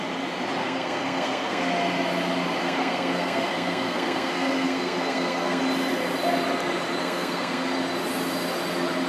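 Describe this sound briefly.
São Paulo Metro Line 2 train pulling into the platform and standing with a steady electric hum over broad running noise.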